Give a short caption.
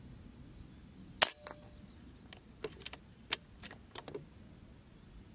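Artemis M22 PCP air rifle firing one shot: a single sharp crack.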